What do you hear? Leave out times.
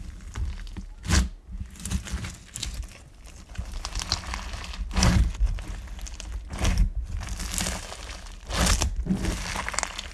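Foam-bead (floam) slime crunching and crackling as hands squeeze, press and knead it, with irregular sharp crackles and dull thuds.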